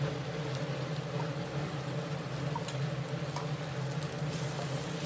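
Ground chilli, ginger and turmeric masala sizzling and crackling in hot oil in a frying pan, over a steady low hum.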